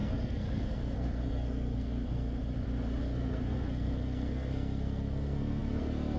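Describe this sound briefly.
BMW R1250GS Adventure's boxer-twin engine running under way on a dirt track, its pitch rising and falling several times with throttle and gear changes as the bike picks up speed. Loose stones clatter now and then beneath the engine noise.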